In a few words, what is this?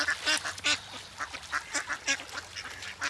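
duck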